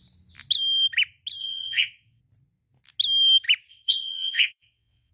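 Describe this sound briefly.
Caged ashy tailorbird (prenjak) singing.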